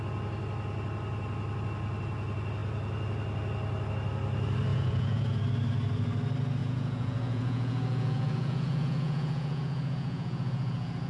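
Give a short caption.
Class 68 diesel-electric locomotive with its V16 engine, pulling a passenger train away from a standstill.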